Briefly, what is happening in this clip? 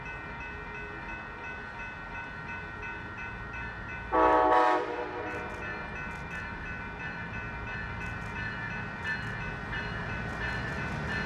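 Horn of a Siemens ALC-42 Charger diesel-electric locomotive.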